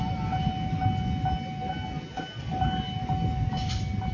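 Electric commuter train standing held at a signal by a level crossing: a steady low rumble with a constant high-pitched hum running through it.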